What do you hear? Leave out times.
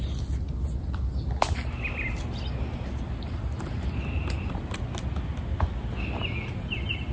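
Soft, scattered taps and light crackles as a fingertip pokes and taps a mushroom cap and the dry leaf litter around it. Small birds chirp briefly again and again in the background over a low, steady rumble.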